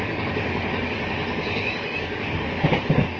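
Steady running noise of a moving Indian passenger train heard from inside a sleeper coach, with a few faint brief high squeals and a short bout of knocking about two and a half seconds in.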